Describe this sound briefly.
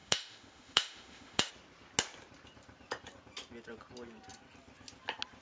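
Hand hammer striking red-hot steel on a steel post anvil while forging a wood-carving chisel blade.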